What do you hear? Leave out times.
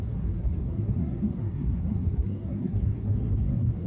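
Steady low rumble of an airliner cabin in flight: engine and airflow noise.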